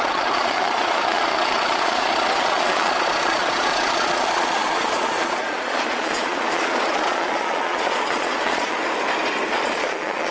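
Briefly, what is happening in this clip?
Pair of Class 37 diesel-electric locomotives, each with an English Electric V12 engine, working hard as they pull away with a train.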